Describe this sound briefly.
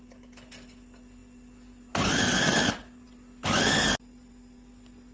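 Silver Crest electric meat chopper running in two short pulses.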